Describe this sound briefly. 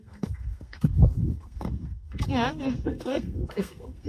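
A person's voice in short bursts of untranscribed speech.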